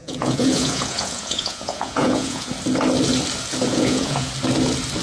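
Cubes of peeled banda dropping into hot oil in an aluminium kadhai, which starts sizzling steadily about a third of a second in, with a few knocks of pieces and the steel plate against the pan.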